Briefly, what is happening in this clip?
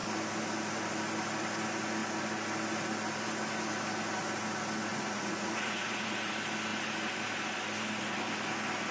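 Large metal-working machine tool running on a thick steel bar, with a steady hum and hiss.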